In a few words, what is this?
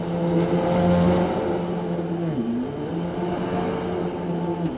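vacuum cleaner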